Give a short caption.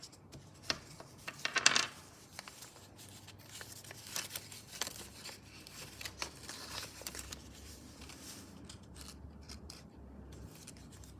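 A sheet of paper being folded and creased by hand: soft rustling and rubbing, broken by a few short, sharp crinkles as the folds are pressed flat.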